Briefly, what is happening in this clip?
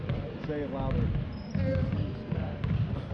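A basketball being dribbled and bounced on a hardwood gym floor during play, with occasional short high sneaker squeaks and indistinct spectator and player chatter echoing in the hall.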